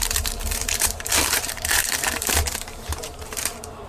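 Wrapper of a trading-card pack being torn open and crinkled by hand: a quick run of crackling, rustling tears that dies away near the end.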